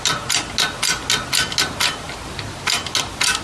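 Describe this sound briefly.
Hand pump of a Harbor Freight 20-ton hydraulic shop press being worked, pressing a bearing out of a jackshaft.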